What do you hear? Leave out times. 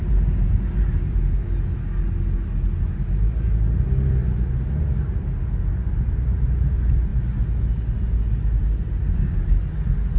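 Steady low rumble of a car driving, heard from inside the cabin: engine and road noise, with the engine's tone rising and falling now and then.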